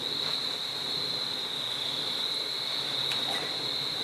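Crickets chirping in a steady, unbroken high-pitched trill.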